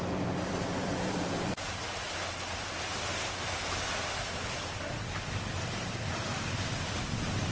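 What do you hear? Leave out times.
Wind buffeting the microphone over the rush of water from a steamship underway.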